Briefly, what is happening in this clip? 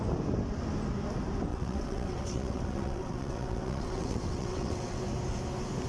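Steady rumble of a vehicle driving along a road: engine and road noise with wind on the microphone, with no clear change.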